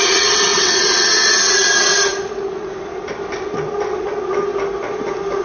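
Loud steady hiss that cuts off suddenly about two seconds in, over a steady machine hum that carries on, with faint light ticks after the hiss stops.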